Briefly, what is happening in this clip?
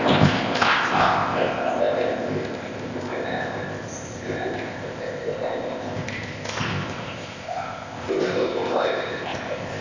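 Indoor futsal game: players shouting and calling to each other, with the ball being kicked and bouncing on the wooden hall floor in sharp thuds, all echoing in the large hall.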